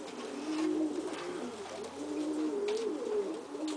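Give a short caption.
Domestic pigeons cooing over and over, a string of low warbling coos that rise and fall in pitch and overlap one another.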